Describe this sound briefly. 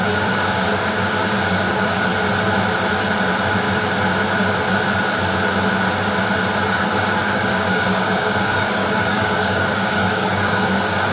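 Steady hum of a running machine with an even hiss over it, unchanging in pitch and level.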